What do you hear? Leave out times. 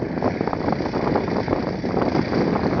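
Engine of a Borus SCOUT-PRO XL amphibious all-terrain vehicle running as it drives through water, with splashing and churning from the hull and wheels.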